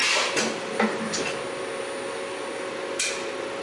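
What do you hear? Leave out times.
Cincinnati Milacron Arrow 500 vertical machining center doing an automatic tool change.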